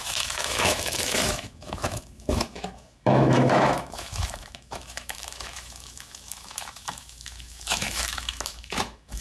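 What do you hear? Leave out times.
Hands squeezing and kneading thick glittery slime mixed with soft pink add-ins, giving a run of crackly, tearing squishes in irregular bursts with short pauses.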